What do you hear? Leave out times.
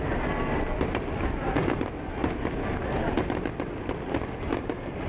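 Aerial firework shells bursting in a dense, rapid series of sharp bangs and crackles.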